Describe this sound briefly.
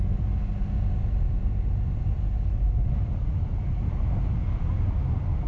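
Motorcycle running on the move.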